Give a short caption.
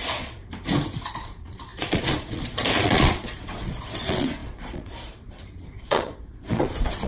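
Large cardboard box being opened by hand: flaps pulled up and folded back.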